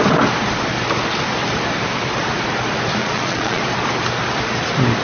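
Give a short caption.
Steady rain falling, an even hiss throughout. Two brief clunks from handling a fan motor assembly.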